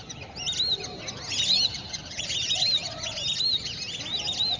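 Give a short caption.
A flock of lesser whistling ducks calling: many short, high whistles that rise and fall, overlapping and repeating throughout.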